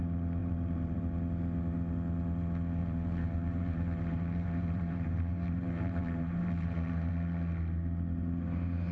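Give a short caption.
Aerobatic plane's piston engine and propeller running steadily at high power, heard from a camera on the wing.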